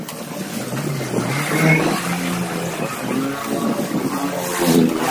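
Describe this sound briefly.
Street traffic heard from a moving bicycle: motor vehicles running past, their engine pitch rising and falling, over steady road noise.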